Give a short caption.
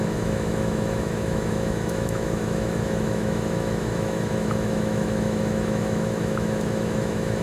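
A steady mechanical hum with several fixed tones.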